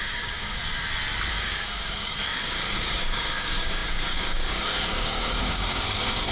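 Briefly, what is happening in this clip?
Motorcycle riding through heavy, slow city traffic: its engine and road noise run steadily under the engines of surrounding scooters, cars and autorickshaws.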